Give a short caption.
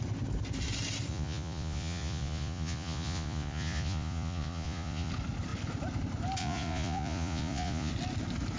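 Concrete mixer's engine running steadily with an even, fast pulse, with a few brief scrapes of shovels in crushed stone chips.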